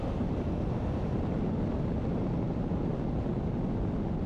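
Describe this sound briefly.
Wind buffeting the microphone at riding speed, a steady low roar, over the 2013 Triumph Tiger 800's three-cylinder engine, whose faint note drifts slowly up and down in pitch.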